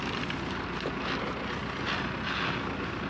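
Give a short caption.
Diesel engine of a machine pulling field drainage tile off its reel cart, running steadily.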